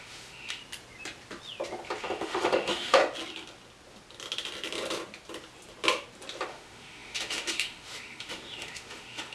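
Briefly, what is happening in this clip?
Handling noise from a trailer wiring harness and its plastic tube being worked and fed down through the opening behind a Jeep's taillight.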